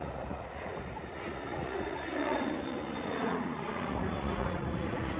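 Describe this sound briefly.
Jet airliners passing overhead: the engines give a steady, loud roar with slowly sweeping pitch.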